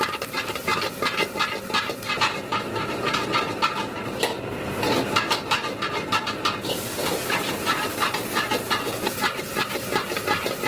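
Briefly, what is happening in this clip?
Food sizzling in hot oil in a wok while a metal ladle scrapes and knocks against the pan, stir-frying vegetables.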